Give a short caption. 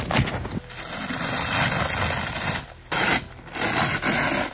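Tent fabric rustling and scraping as it is handled, in a string of separate bursts of noise.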